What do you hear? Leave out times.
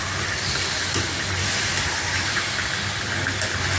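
Masala-marinated chicken pieces sizzling steadily in hot oil in a frying pan while a wooden spoon turns them over, with three light knocks of the spoon against the pan.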